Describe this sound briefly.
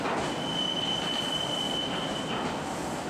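Meitetsu 3300 series electric train pulling away and running past: the traction motors whine, with changing pitch as it speeds up, and the wheels click over the rail joints.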